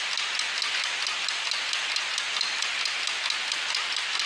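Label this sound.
kitchen timer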